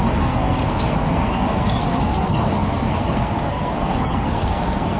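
Small birds chirping and trilling in short high calls over a steady low rushing noise from the open-air microphone.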